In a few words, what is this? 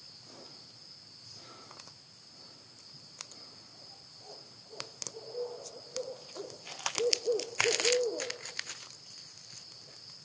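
owl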